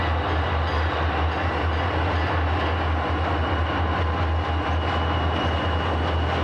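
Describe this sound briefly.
A freight train led by several CSX diesel-electric locomotives passing close by, their engines and wheels making a steady, unbroken noise.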